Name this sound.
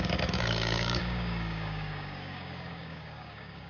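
tractor engine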